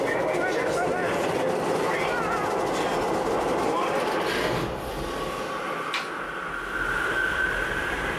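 Dense rumbling noise mixed with indistinct voices, which drops away about five seconds in; a single click and a faint steady tone follow near the end.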